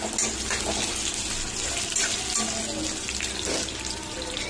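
Sliced garlic, ginger and cumin seeds sizzling steadily in hot oil in a metal kadai while a metal spatula stirs them, clinking and scraping against the pan a few times, most sharply a little past two seconds in.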